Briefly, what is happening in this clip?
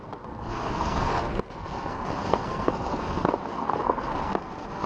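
Fireworks salvos going off all over the city: a near-continuous barrage of sharp bangs and crackles, one after another, with no let-up.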